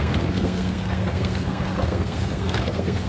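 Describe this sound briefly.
Dragon boat paddles dipping and pulling through the water, with splashing and water rushing along the hull, over a steady low rumble of wind on the microphone.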